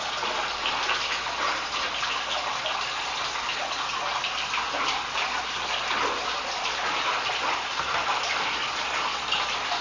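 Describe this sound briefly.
Steady rush of running and splashing water in a kitchen.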